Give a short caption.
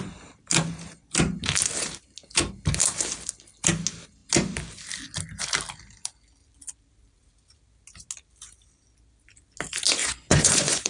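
Hands pressing, squeezing and stretching a large mound of glossy slime mixed with small beads, giving runs of sticky popping and crackling clicks.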